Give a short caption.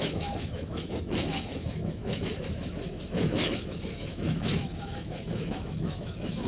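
Inside a KTM-5 (71-605A) tram on the move: wheels running on the rails under a steady low hum.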